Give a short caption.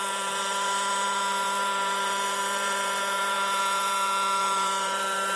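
A radio-controlled scale model helicopter of a Sikorsky HO3S-1G, with a combustion engine, running with its main and tail rotors turning. The engine and rotors make a steady, high whine of many tones.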